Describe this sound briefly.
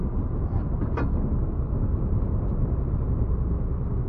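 Steady low rumble aboard a small open fishing boat at sea: the boat's running noise and wind over the water.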